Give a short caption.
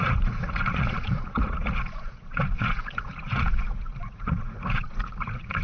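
Surf water rushing and splashing around a kayak's bow and paddle strokes as it paddles through small breaking waves, with sharp splashes throughout.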